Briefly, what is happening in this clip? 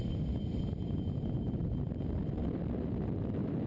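Vertol 107-II tandem-rotor helicopter in flight.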